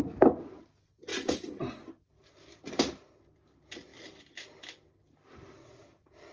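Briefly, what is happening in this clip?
Picture frames and tools being handled against a wall: irregular clicks, taps and clatters of hard objects.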